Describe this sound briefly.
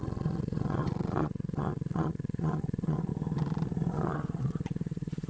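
Mating lions growling.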